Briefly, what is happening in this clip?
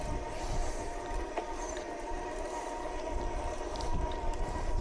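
Electric bike conversion-kit motor whining steadily under power, its pitch creeping slightly upward as the bike picks up speed.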